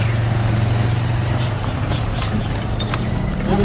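Roadside street ambience: a low vehicle engine hum that fades out about halfway through, with a few faint short bird chirps and light clicks.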